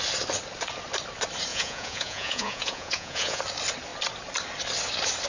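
Close-up eating sounds: wet lip-smacking, slurping and chewing as two people eat soft food by hand, irregular sharp smacks several times a second, with a short hummed 'mm' twice.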